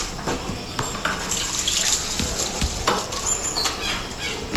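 Tap water running and splashing into a steel bowl of grated potato as the potato is rinsed to wash out its starch. A few light clinks and knocks of the bowl are heard.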